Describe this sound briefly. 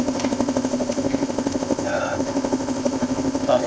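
Motorcycle engine idling steadily with an even, fast pulse. Brief voices are heard over it.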